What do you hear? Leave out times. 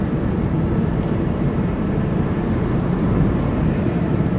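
Steady low rumble of a railway locomotive running.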